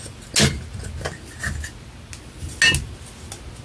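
A small metal can of wood stain being opened: two sharp clicks about two seconds apart as the lid is pried off and handled, with faint small handling noises between.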